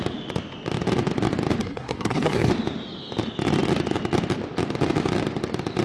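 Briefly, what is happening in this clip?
Daytime fireworks barrage: a dense, unbroken stream of bangs and crackling firecracker salutes.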